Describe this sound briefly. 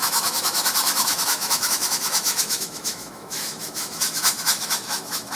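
Paintbrush scrubbing oil paint onto a canvas in quick back-and-forth strokes, in several runs with short pauses between them.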